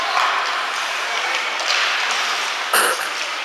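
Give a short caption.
Ice hockey game on the rink: skates scraping and sticks and puck clicking on the ice.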